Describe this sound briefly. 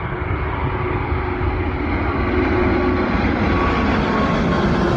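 Airbus A340-600 airliner on final approach with gear down, its four Rolls-Royce Trent 500 engines passing low overhead.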